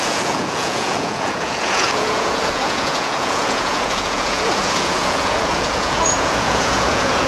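Steady outdoor noise of wind buffeting the microphone over the hum of road traffic, with the low rumble growing stronger about halfway through.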